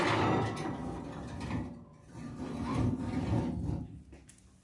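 Glass baking dish of ribs going onto the wire rack of a countertop oven: a sudden clatter just after the start, then glass and metal scraping as the dish is slid in on the rack.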